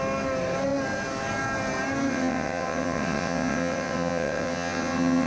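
Polaris Matryx RMK 850 snowmobile's two-stroke twin engine running at high revs under load as the sled climbs through deep powder. Its pitch dips and rises a little with the throttle.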